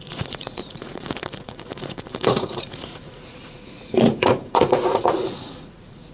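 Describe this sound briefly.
Irregular metallic clicks and clinks as a retaining ring (circlip) is worked off the motor rotor shaft of a Makita DTM52 multitool, with small parts and tools being handled.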